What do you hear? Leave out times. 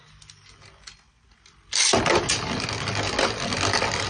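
Beyblade spinning tops in a plastic stadium: a few light clicks of handling the launcher.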